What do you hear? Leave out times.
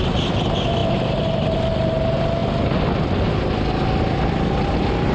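Racing kart's engine heard onboard at speed, its pitch rising and falling as the kart accelerates out of corners and slows into them.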